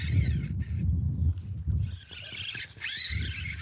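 Wind rumbling on the camera microphone, with handling noise from a spinning rod and reel fighting a running jack crevalle. A brief high squeal comes at the start and again about three seconds in.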